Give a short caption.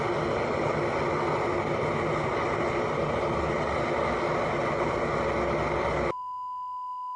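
Butane camp stove burner running at full flame under a kettle, a steady rushing hiss.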